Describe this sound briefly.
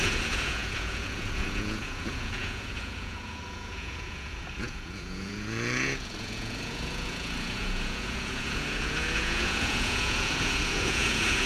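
Ducati Multistrada 620's L-twin engine pulling the bike along under steady wind rush, its pitch rising several times as it accelerates out of bends.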